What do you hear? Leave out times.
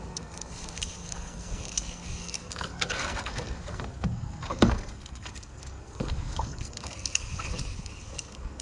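Small knocks, clicks and rustles of gear in a fishing kayak over a steady rumble.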